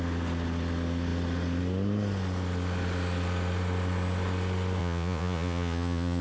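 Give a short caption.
Arctic Cat 1100 turbo snowmobile's three-cylinder four-stroke engine running steadily at high speed through an MBRP exhaust, heard from the rider's seat.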